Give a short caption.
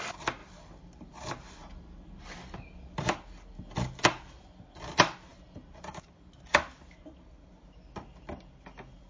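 Chef's knife cutting and trimming an onion on a bamboo cutting board: scattered sharp knocks of the blade against the board.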